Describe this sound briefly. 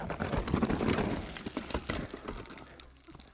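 Mountain bike rolling down a rocky dirt trail: tyres crunching over stones and roots and the bike rattling and knocking over the bumps.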